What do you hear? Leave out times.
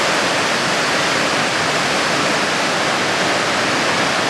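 Loud, steady, unbroken rush of Niagara Falls, masses of water plunging over the brink into the gorge.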